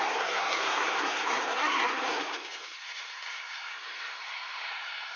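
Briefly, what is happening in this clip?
Two Corvette-bodied Top Sportsman drag cars launching together at full throttle and accelerating down the strip, the engine note rising in pitch.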